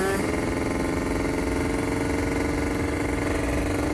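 Kawasaki Ninja RR 150 two-stroke motorcycle engine held at high revs at full throttle, its pitch steady and slowly climbing, with wind rushing past.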